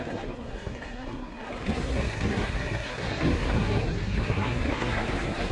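Wind rushing over the microphone with rumbling tyre and trail noise from a mountain bike riding a dirt flow trail, the bike rattling over small bumps.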